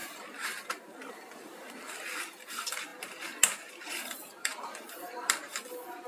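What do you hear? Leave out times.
Paper being handled and cut while a box is made: irregular rustles and clicks, with faint speech underneath.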